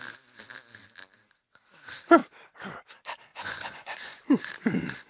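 A boy snoring: a run of rough, irregular snorting breaths, several with a short drop in pitch.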